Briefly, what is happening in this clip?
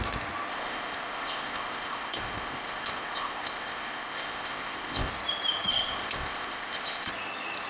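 Steel piston ring clicking against the piston as it is worked into its groove by hand, with several sharp separate ticks and soft handling thumps from gloved hands.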